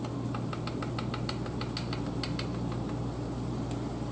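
Italian seasoning shaken from a shaker jar: a quick run of light ticks and taps, several a second for the first couple of seconds, then sparser. A steady low hum runs underneath.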